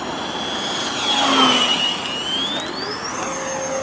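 The 70mm electric ducted fan of an RC Yak-130 jet whining as the plane flies a slow pass. The sound is loudest as the jet goes by about one and a half seconds in, with the pitch dipping a little. The whine then rises in pitch and holds steady as the fan speeds up.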